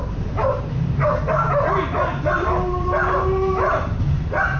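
Excited dog giving a run of short, high-pitched yips and barks, with one longer held whine in the middle, as it waits keyed up for the toy to be thrown.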